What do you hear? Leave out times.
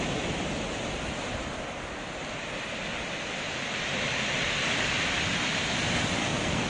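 Sea surf breaking on the shore.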